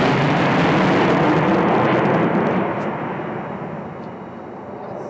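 Jet noise from a formation of six Su-27 fighters' twin turbofan engines passing overhead: loud for about three seconds, then fading as the high hiss drops away and the planes move off.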